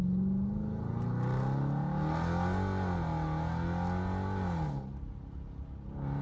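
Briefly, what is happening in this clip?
Dodge Charger Scat Pack's 392 HEMI V8 with catless mid-pipes and a loud exhaust, heard from inside the cabin while driving.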